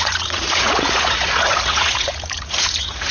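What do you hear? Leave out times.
Water splashing and trickling as a woven bamboo basket is pushed through shallow, muddy water and lifted out, with water running back through the weave. There are several sharper splashes.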